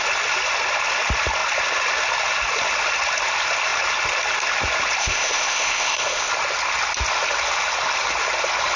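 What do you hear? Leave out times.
Small mountain stream running over rocks into a pool.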